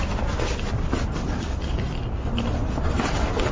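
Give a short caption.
Outdoor ambience: a low, steady rumble with faint, irregular clicks and scuffs scattered through it.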